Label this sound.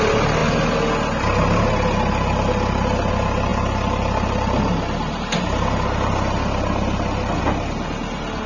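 backhoe engine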